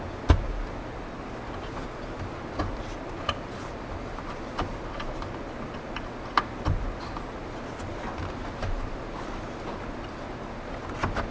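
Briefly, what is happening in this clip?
Scattered light clicks and taps with faint handling rustle as a bow-style headliner's cardboard rear edge is pressed into the roof's retainer clips.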